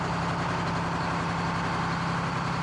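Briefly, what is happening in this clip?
Fire truck engine running steadily.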